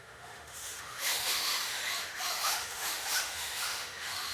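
Traxxas Rustler VXL electric RC truck's brushless motor whining, its pitch rising and falling with the throttle. It gets louder about a second in as the truck speeds up.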